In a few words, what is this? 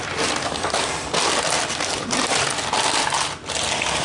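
paper wrapping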